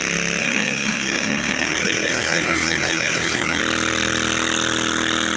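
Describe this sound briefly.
Garden tractor engine running hard under load while pulling a weight-transfer sled.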